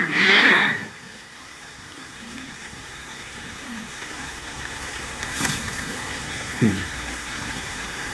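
Several voices sounding together in unison, breaking off about half a second in. Then a quiet open-air background with a few faint vocal fragments and a low falling sound near the end.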